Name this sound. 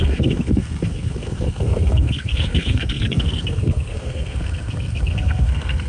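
wind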